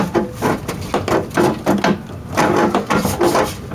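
Irregular light metal clicks, knocks and scrapes as hands work a replacement muffler into place on its mounting studs under an air-cooled Volkswagen Beetle.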